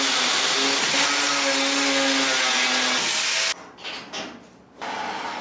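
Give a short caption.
Handheld angle grinder cutting steel stock under load, its pitch shifting as the cut goes on.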